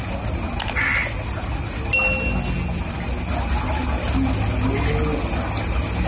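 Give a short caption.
Night insects trilling steadily, a high-pitched, fast-pulsing drone, with a few short chirps from another creature now and then.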